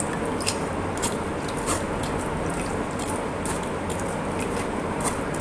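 Steel spoon scraping and pressing wet jamun pulp against a steel mesh strainer to push the juice through: faint, irregular scrapes over a steady low hiss.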